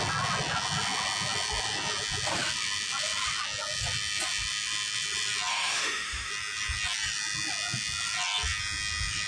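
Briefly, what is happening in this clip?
Cordless electric hair clipper running with a steady high buzz as it cuts short hair on the side and back of the head, with small clicks along the way.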